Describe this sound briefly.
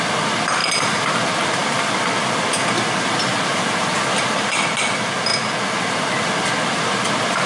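Metal ladle and canning funnel clinking against a glass jar and the rim of an aluminium stockpot as boiled string beans are ladled into the jar.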